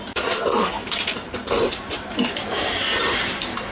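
Close-miked eating: chewing dumplings and slurping soup from spoons, in short irregular bursts with small clicks, and a longer slurp about three seconds in.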